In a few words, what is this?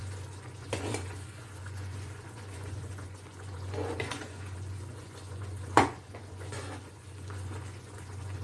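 simmering curry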